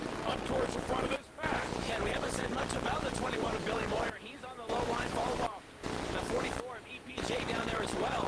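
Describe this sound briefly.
Dirt late model race cars' V8 engines running hard in a pack on a dirt oval.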